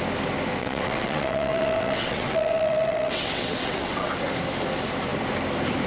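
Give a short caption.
Cabin noise of a KiHa 31 diesel railcar easing into a station stop: steady engine and running noise.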